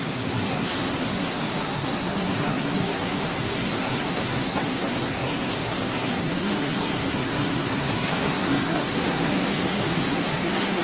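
Steady, even hiss of noise with no distinct sounds in it.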